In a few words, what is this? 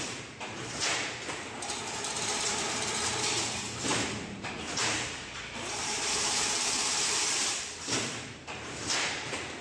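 fence machine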